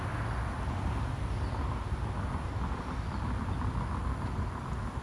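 Outdoor ambience: a steady low rumble with a faint hiss over it, and a few faint high chirps.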